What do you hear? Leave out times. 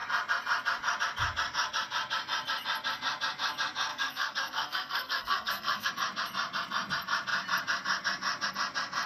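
On30 model steam locomotive's sound system chuffing in a fast, even rhythm as the engine runs steadily.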